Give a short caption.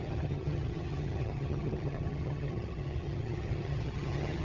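Steady low drone of a running motor vehicle, holding an even pitch without revving.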